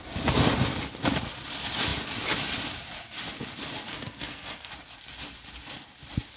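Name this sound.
plastic sheeting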